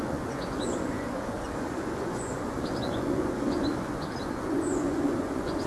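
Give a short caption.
Birds chirping in short, high, scattered calls over a low, steady rumble that swells and fades a little: an NIR 201 Class diesel-electric locomotive approaching at a distance.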